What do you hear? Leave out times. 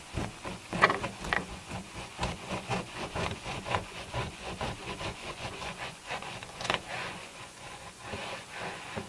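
Knife slicing a cured sausage on a wooden cutting board: a run of soft, repeated taps and scrapes as the blade cuts through and meets the board.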